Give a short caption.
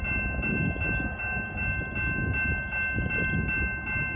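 CN freight train passing a road crossing: steady rumble and clatter of wheels on the rails under the crossing bell's steady ringing.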